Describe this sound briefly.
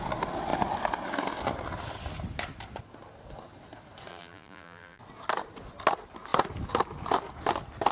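Skateboard wheels rolling fast on pavement.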